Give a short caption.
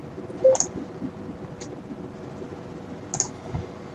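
Computer mouse clicking: about fifteen sharp single clicks at irregular intervals.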